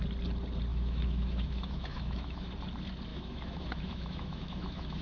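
A canoe under way, pushed by a 24-volt electric trolling motor: water laps and splashes against the hull in many small irregular ticks over a steady low hum.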